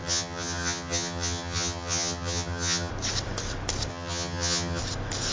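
Rubber cement being brushed onto the edge of a blue foam piece: a faint, quick run of short brush strokes, about four a second.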